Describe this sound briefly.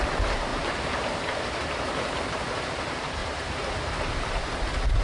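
Steady rain falling.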